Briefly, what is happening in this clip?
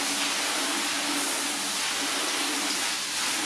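Water spraying steadily from a garden hose spray nozzle onto a car bonnet, rinsing a freshly sealed surface to test its water beading and sheeting.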